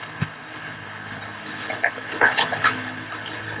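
A picture book's page being turned by hand: mostly quiet, then a few faint paper clicks and soft rustles about halfway through.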